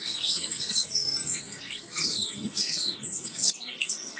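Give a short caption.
Small songbirds chirping and twittering in a dense, continuous chorus of quick high-pitched notes, with a faint low hum underneath.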